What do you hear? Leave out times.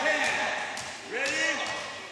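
Basketballs bouncing on a gym floor, with voices talking in the background of a large hall.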